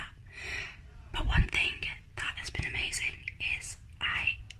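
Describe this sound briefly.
A woman whispering at length, in short unvoiced phrases. A few soft thumps fall among the whispers.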